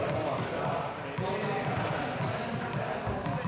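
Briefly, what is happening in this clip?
Several people talking and calling out at once in a large sports hall, with frequent thuds and knocks on the hard court floor.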